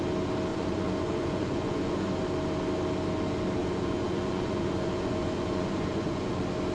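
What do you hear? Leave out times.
Detroit Diesel Series 50 four-cylinder diesel engine of a 1994 TMC RTS transit bus, heard from inside the bus, running loud and steady with no change in engine speed.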